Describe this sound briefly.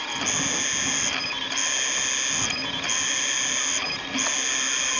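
Prusa Mini+ 3D printer running.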